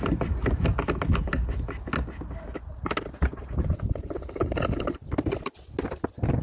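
A Phillips screwdriver working the screws and plastic housing of a pressure washer: irregular small clicks, scrapes and taps, with a sharper click about three seconds in.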